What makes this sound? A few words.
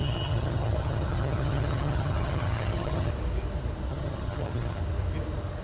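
dog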